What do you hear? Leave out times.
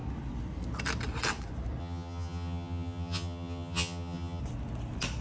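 Lever handles and metal latch of a glass double door clicking and clacking as it is unlatched and opened.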